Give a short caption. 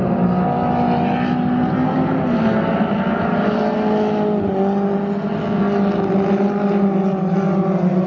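A pack of Thunder Car class dirt-track race cars, Mustang-bodied, racing together. Several engines sound at once, their pitches rising and falling as the cars come off and back onto the throttle around the oval.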